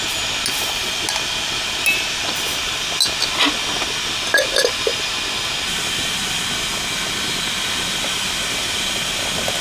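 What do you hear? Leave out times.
Steady hiss of a samovar heating water.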